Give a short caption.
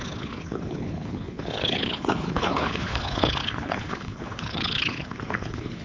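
A cat purring steadily.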